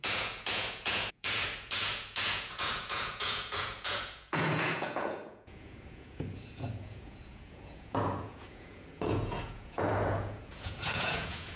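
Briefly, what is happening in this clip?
Old wooden handle being worked loose from a rusty bardiche head clamped in a vise.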